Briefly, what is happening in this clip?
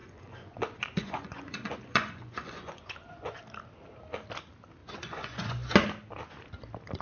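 A person chewing and biting food close to the microphone, eating with his fingers from steel plates, with many small clicks and clatters of food and hands on the steel.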